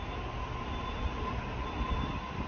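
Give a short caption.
Sydney Trains Waratah electric train moving along the platform: a steady rumble of wheels and motors with a thin, steady high whine.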